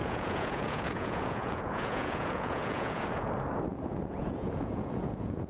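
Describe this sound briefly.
Airflow rushing over the onboard camera microphone of a flying RC model plane.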